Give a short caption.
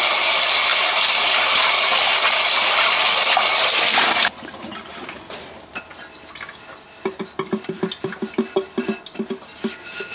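Kitchen tap running steadily into a stainless steel sink while a cast aluminum skillet is scrubbed under it with a sponge.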